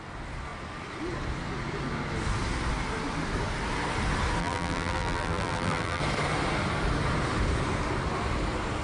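City bus passing close by on a wet street, its engine and the hiss of tyres on the wet road swelling to a peak midway and easing off slightly, over general traffic.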